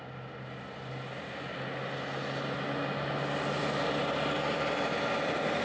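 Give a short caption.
John Deere 8RX four-track tractor driving toward the listener on a paved road: its engine and rubber tracks grow steadily louder as it approaches.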